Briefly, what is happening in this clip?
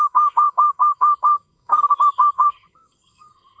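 Zebra dove cooing.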